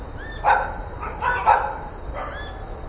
The park at night, Birds singing, Dogs barking, The distant sound of traffic and Sound of the waves, Zoom H6 M/S
Taitung City, 花東海岸公路, 17 January, ~18:00